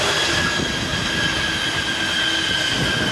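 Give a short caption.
BLS Stadler KISS double-deck electric multiple units, several coupled together, passing close by: a steady rumble of wheels on rails with a high, even whine throughout.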